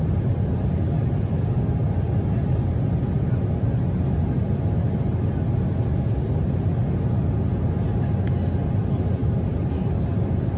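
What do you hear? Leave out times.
Steady in-flight cabin noise of an Embraer E190 airliner: its General Electric CF34 turbofan engines running and the airflow over the fuselage, heard from inside the cabin as a deep, even rush with a faint steady tone.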